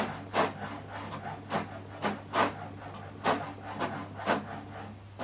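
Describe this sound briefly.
HP DeskJet 4120e inkjet printer printing a page.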